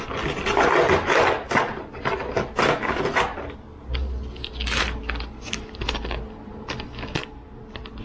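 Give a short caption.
Fishing lures and their plastic packaging being handled.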